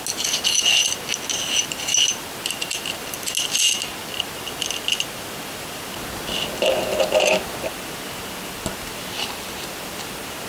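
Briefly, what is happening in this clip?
Small metal parts of an engine model kit clicking, tapping and scraping against each other as they are handled and fitted together.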